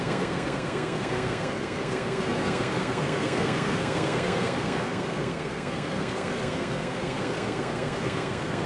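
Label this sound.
rain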